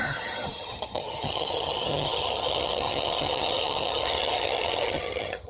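A long, steady draw on a vape through a dripping atomizer: air hissing through the atomizer's airflow for about five and a half seconds, with a faint brief whistle at the start and a short low puff near the end as the hit ends.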